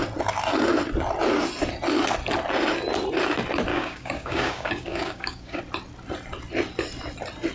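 Close-miked biting and chewing of extra well-done, crunchy garlic bread dipped in ranch. A dense run of crunches comes first, then thins to sparser chewing clicks toward the end.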